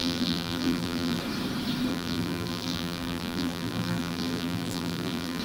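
Steady low rumble of outdoor background noise, like distant traffic, with faint short small-bird chirps scattered through it.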